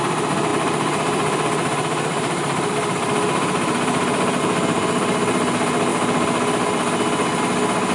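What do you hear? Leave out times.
Small boat's motor running steadily at a constant speed, loud and close, an even drone with a few fixed tones.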